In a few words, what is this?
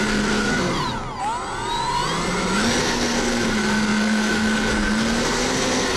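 ducted fan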